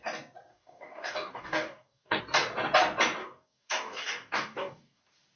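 Jazz drum kit played freely in short, irregular bursts of rapid strikes and rolls on drums and cymbals, with brief gaps between them and the loudest burst about two and a half seconds in.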